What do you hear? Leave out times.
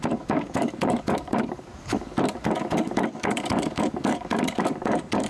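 Wooden pestle pounding red chilies, garlic and salt in a stone mortar.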